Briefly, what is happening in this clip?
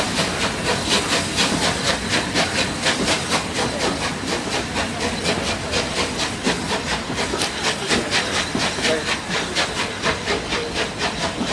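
Steam locomotive hissing steam.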